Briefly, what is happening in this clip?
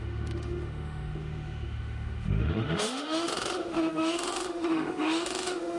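Toyota Camry with its muffler and both resonators deleted, revved in quick repeated blips.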